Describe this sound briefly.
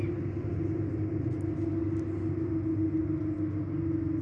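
Bombardier Flexity Outlook tram standing at a stop, giving off a steady low electrical hum with a slowly wavering mid-pitched tone.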